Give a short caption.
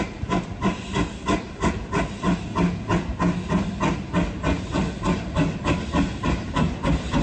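Steam locomotive working under load, its exhaust beats quickening and growing louder as it comes closer.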